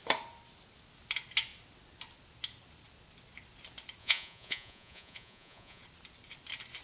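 Scattered metallic clicks and clinks from a socket ratchet working the sprocket bolts on a dirt bike's rear wheel hub, with short runs of quick ticks about three and a half and six and a half seconds in.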